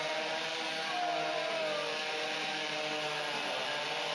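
Chainsaws cutting through logs at full throttle, the engine pitch wavering as the chains bite into the wood.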